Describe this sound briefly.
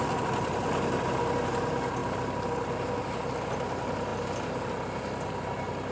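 Sonalika DI 35 tractor's three-cylinder diesel engine running steadily under load in low fourth gear, pulling a two-bottom reversible mouldboard plough through the soil. It grows slowly fainter.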